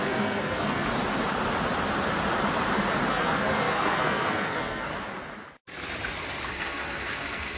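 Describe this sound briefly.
Steady rushing of a rocky stream cascading below a waterfall, white water pouring between boulders.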